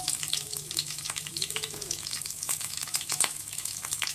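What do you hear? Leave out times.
Green chillies sizzling in hot oil in a pan, with a steady high hiss and many irregular crackles and pops as the oil spits. A steady low hum runs underneath.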